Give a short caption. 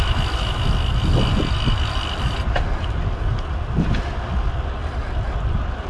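Wind noise buffeting the microphone of a moving bicycle.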